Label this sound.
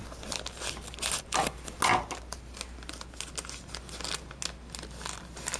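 grip tape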